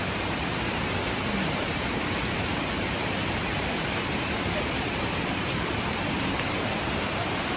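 Steady rushing of a waterfall, an even wash of falling water that holds at one level throughout.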